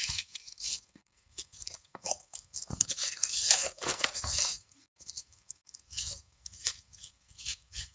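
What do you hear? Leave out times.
Long, grass-like leaves of a Siberian iris rustling and swishing as they are gathered and braided by hand, in faint, irregular scratchy bursts.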